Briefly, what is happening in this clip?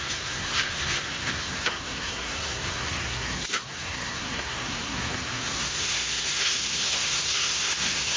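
Food sizzling on a hot flat-top iron griddle, with scattered clicks and scrapes of metal utensils on the plate.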